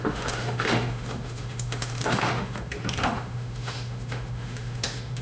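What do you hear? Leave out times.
Serpentine belt being worked off the engine's pulleys by hand: irregular light clicks, small knocks and rubbing from the belt, pulleys and tools, over a steady low hum.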